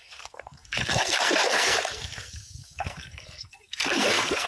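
Water splashing in two loud bursts, about a second in and again near the end: a hooked fish thrashing at the surface as it is hauled in on a gang-hook line.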